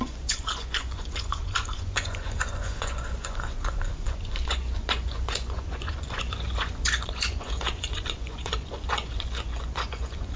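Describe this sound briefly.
Close-miked eating sounds: chewing and slurping of budae jjigae noodles and broth, made up of many small wet clicks.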